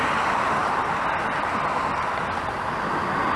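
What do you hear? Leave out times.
Wind and road noise rushing over a handlebar-mounted action camera's microphone while cycling, swelling and fading, with traffic running on the road alongside.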